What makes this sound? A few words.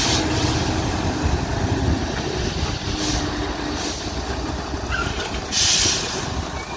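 dump truck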